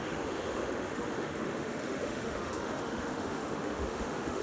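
River water rushing over a shallow, rocky riffle: a steady rushing noise.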